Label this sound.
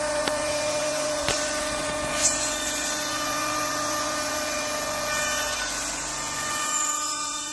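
CNC router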